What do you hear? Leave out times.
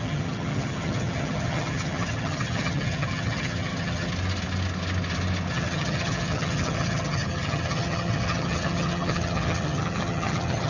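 Diesel engine and threshing gear of a tracked rice combine harvester running steadily while it cuts rice.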